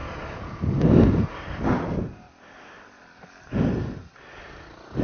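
A person breathing heavily close to the microphone: about four loud, separate breaths, a second or more apart.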